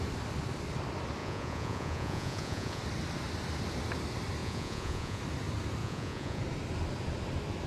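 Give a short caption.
Water pouring over a low dam spillway into the creek pool below.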